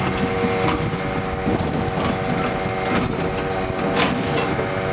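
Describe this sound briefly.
Rear-loading refuse truck running with its Zöller hydraulic bin lifter working: a steady whine with repeated knocks and clatter as plastic wheelie bins are lifted and tipped into the hopper.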